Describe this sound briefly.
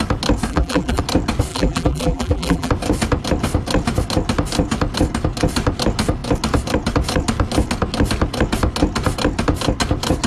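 Wood-Mizer BMT 150 bandsaw-blade tooth setter running through a sawmill blade, clattering in a fast, even rhythm as it advances the blade and bends the teeth left, right and straight in turn.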